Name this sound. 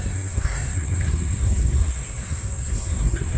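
bird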